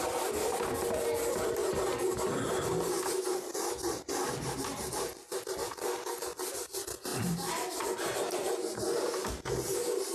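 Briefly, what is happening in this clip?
A whiteboard duster rubbed in quick repeated strokes across a whiteboard, wiping off marker writing.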